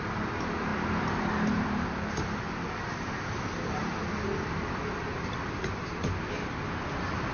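Cleaver knife knocking and cutting into a durian's spiky husk, a few sharp irregular knocks, over a steady hum of street traffic.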